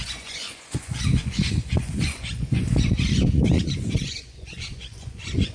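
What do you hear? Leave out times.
Horse grazing close up.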